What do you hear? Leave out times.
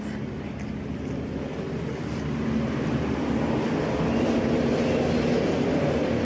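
Kitten purring steadily while being stroked, close to the microphone.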